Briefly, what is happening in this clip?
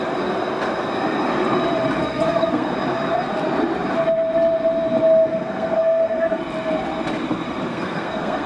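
Alstom Citadis tram passing on street track, its running noise growing louder as it approaches and fading as it moves off.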